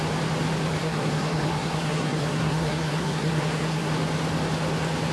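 Pumper fire engine's engine and pump running steadily: a constant drone with a low hum. Just before the end it changes abruptly to a lower, duller drone.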